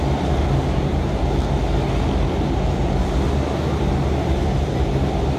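Motorcycle engines running hard inside a steel-mesh globe of death, a steady loud engine noise with no breaks.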